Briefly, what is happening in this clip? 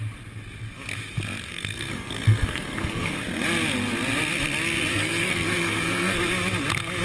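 Two-stroke Suzuki RM motocross bike engine, heard from close up on the bike, revving up and dropping off again and again as it is ridden hard round a dirt track.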